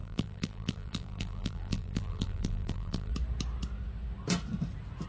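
Large knife chopping lemongrass stalks in quick, even strokes, about six a second, then one heavier chop about four and a half seconds in, over a steady low hum.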